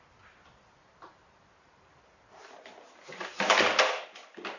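Plastic toy dump truck clattering and scraping against a wooden floor as it is handled, after one small click. The clatter starts about two and a half seconds in, with a second, shorter loud burst near the end.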